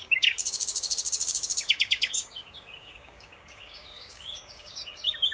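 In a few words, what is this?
nightingale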